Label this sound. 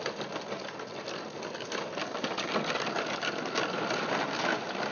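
tricycle wheels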